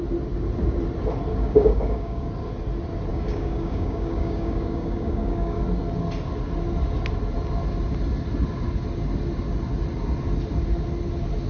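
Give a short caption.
Inside a Class 700 electric train at about 60 mph: a steady rumble of wheels on rail under a steady hum.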